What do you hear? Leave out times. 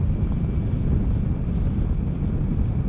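Steady rush of wind buffeting the microphone on a motorcycle riding at speed, with the bike running underneath.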